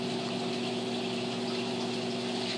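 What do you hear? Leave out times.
Reef aquarium's pumps humming steadily over the rush of circulating water, with a few faint ticks.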